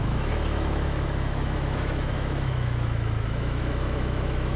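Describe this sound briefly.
Motor scooter engine running while riding, its pitch rising and falling with the throttle.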